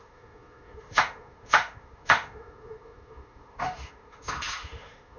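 Kitchen knife chopping on a wooden cutting board: a series of sharp separate strikes, three about half a second apart, then after a short pause a few more in quick succession.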